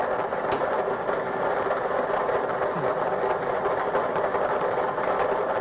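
Lottery ball draw machine running: numbered balls clattering continuously as they tumble in its mixing chamber, over a steady hum.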